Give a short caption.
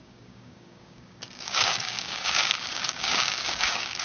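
Hand in a disposable plastic glove kneading and tossing blanched scallions with gochujang seasoning in a glass bowl.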